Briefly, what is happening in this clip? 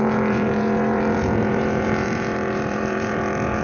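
Speedboat engine running flat out at full speed.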